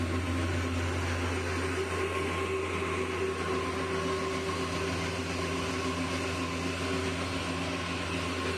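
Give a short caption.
Victor mini stone flour mill running steadily: its electric motor gives a constant low hum under the rasp of the grinding stones milling grain into fine flour.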